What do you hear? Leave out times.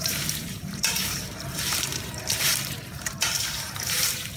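A hand mixing raw chicken pieces with shredded lemongrass and leaves in a stainless steel bowl: irregular wet squishing and rustling strokes.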